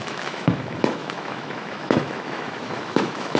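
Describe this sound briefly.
Fireworks going off: sharp bangs of aerial shells and firecrackers, scattered throughout.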